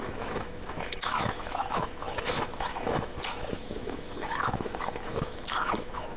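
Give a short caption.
Close-up crunching and chewing of powdery blender-crushed ice, in irregular crackly bites throughout. A faint steady hum sits underneath.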